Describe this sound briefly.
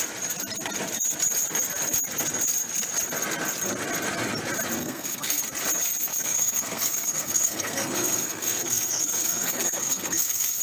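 A two-horse team pulling a sleigh over snow: a steady, loud hiss and scrape of runners and hooves in snow, with many small clicks and knocks from the harness and rig.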